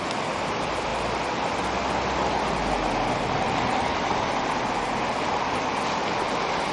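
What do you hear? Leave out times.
River Suir in flood, fast water rushing over rapids in a steady loud rush.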